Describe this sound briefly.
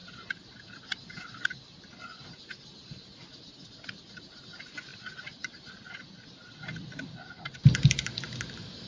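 Light, irregular ticks and taps of a knife blade against a glass dish as a block of coffee jelly is sliced.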